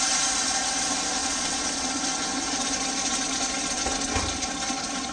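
Water hitting a saucepan of rice toasted in smoking-hot olive oil, sizzling and boiling hard in a loud, steady hiss that eases slightly toward the end.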